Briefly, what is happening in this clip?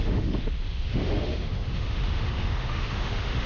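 Wind buffeting the microphone of a camera in a moving car, a loud, steady rumble over the noise of the vehicle on the road.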